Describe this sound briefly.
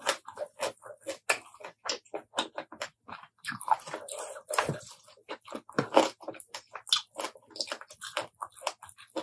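Close-miked wet chewing and crunching of spicy apple snail salad and raw vegetables.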